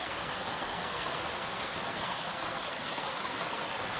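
Water gushing out beneath a dam's sluice gate and churning over the concrete channel below, a steady rushing.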